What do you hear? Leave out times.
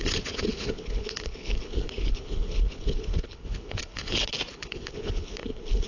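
Footsteps along a dirt forest trail.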